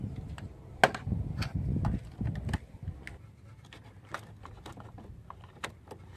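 Handling noise as a lithium jump pack and its clamps are hooked to a dead car battery: one sharp click about half a second in, low rumbling and rustling for the next two seconds, then scattered faint clicks.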